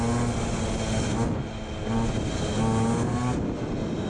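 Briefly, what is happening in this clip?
A pocket bike's small engine running and revving as it is ridden along the street, its pitch climbing and dropping with the throttle, with wind rushing over the microphone.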